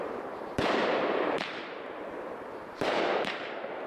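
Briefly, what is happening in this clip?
A 16-shot consumer fireworks cake ("Go Hard or Go Home") firing its sequence.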